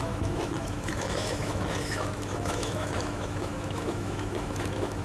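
People chewing spicy fried chicken close to a clip-on mic: wet mouth sounds with scattered small crunches and clicks.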